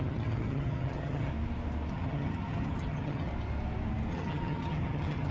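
John Deere 7R 290 tractor's diesel engine running steadily as the tractor drives, heard from inside the cab as a low, even rumble.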